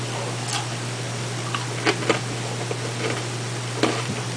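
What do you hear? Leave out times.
Eating sounds from a Drumstick ice cream cone being bitten and chewed: irregular crisp crunches and mouth clicks.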